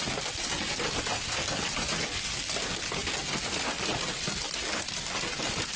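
Hailstones falling and striking an asphalt road and roadside: a dense, irregular patter of sharp clicks and ticks over a steady hiss.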